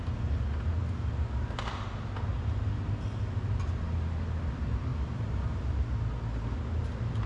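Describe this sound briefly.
Steady low rumble of workshop background noise.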